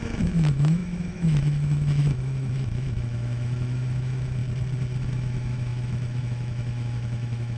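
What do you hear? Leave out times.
Motorcycle engine dropping in pitch as it slows.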